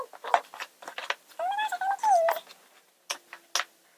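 A pet animal calling: several short pitched cries, then one longer call that rises and falls about two seconds in. A couple of light clicks near the end.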